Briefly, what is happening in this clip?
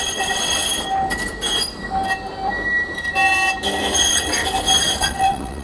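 Blackpool Flexity 2 tram rounding curved track.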